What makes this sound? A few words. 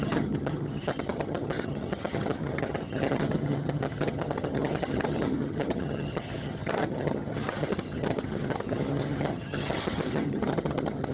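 fireworks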